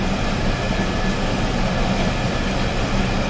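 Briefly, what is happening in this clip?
Coffee roaster running during a roast: steady whirring machine noise from its motor and fan, with a low hum underneath.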